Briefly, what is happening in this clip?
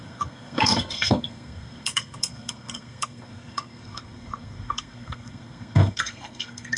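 Scattered small clicks and light knocks of metal carburetor parts and hand tools being handled while a 50cc scooter carburetor is taken apart and its float bowl lifted off.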